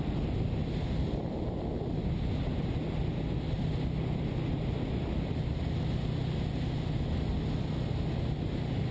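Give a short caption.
1978 Yamaha XS400's parallel-twin engine running at a steady cruise, its pitch holding even, under heavy wind rush on the microphone.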